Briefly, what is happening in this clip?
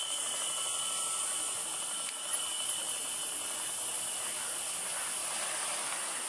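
Steam hissing steadily from a live-steam model boat's steam plant, with a thin, steady high tone over the hiss.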